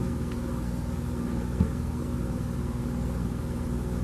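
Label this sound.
hum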